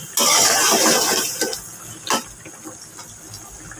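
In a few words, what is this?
cooking pan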